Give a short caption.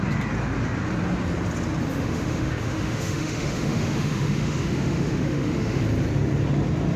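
Street traffic: the engines of cars and a bus running and passing close by, a steady rumble throughout.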